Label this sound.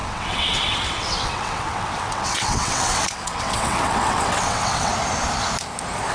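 mini torch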